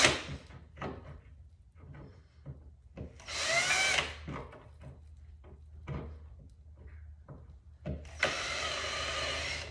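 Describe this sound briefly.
Cordless drill run in three short bursts.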